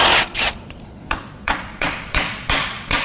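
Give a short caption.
A short burst from a cordless power tool on the vacuum pump bolts.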